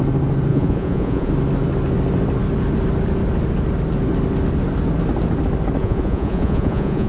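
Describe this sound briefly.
Helicopter engine and rotor running steadily: a loud, even hum with constant tones that hold without change.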